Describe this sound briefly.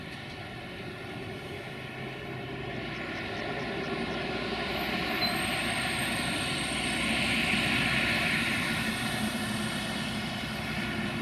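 LDH1250 diesel-hydraulic locomotive approaching slowly with a freight train.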